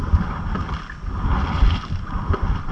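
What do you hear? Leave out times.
Canoe paddling: the paddle blade dips and pulls through lake water, with frequent small splashes and water lapping at the hull, over a steady low rumble of wind on the microphone.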